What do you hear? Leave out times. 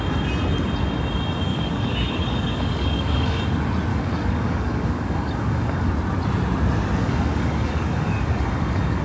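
Steady road traffic noise, a continuous low rumble.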